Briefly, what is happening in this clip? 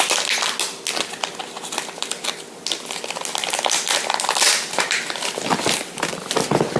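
Blind bag's packaging crinkling and rustling as it is opened and handled, a run of irregular crackles.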